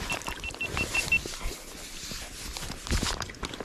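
Lake water sloshing and splashing around a landing net as hands handle a trout in the shallows, with a few sharper splashes and knocks about three seconds in as the net is lifted.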